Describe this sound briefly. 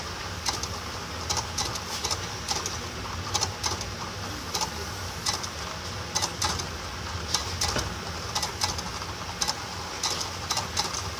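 Desktop cutting plotter converted into a pen plotter, drawing a PCB layout in marker on paper. Its motors run with a steady low hum as the pen carriage and paper rollers shuttle back and forth, with frequent short clicks throughout.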